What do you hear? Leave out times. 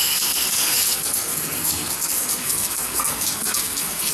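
Steady rain falling, with many close drops striking hard surfaces.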